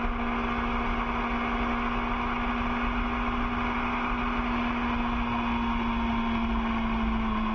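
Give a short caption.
2013 Yamaha R6's inline-four engine running at speed with wind rush.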